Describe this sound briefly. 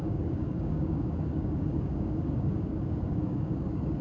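Steady cabin noise of a Boeing 737-700 in flight on approach: a low, even rumble of the CFM56-7B turbofan engines and airflow over the fuselage, heard from inside the cabin.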